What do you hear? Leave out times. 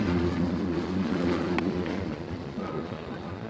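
Freight train running, heard from aboard a covered hopper car: a steady, heavy rumble of wheels and car body with a few sharp metallic clicks.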